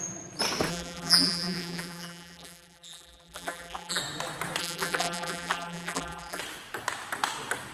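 Table tennis ball clicking sharply off paddles and the table, each hit with a short ringing ping. There is a brief lull about three seconds in, then a quick run of clicks.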